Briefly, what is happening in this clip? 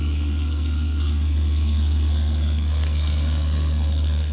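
Diesel generator set in an LHB power car running with a steady, loud low drone.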